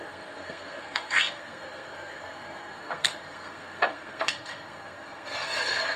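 A glass plate clinking a few times against a stone countertop, then scraping across it for under a second near the end as it is turned.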